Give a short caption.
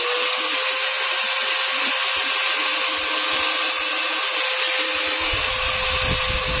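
Electric angle grinder running steadily with a constant whine, its disc grinding against a metal headlight ring.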